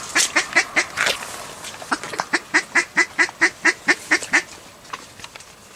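Duck call blown in rapid quacks imitating a mallard hen: a short run of about five, then, after a pause, a longer even run of about a dozen at roughly five a second, loud and close.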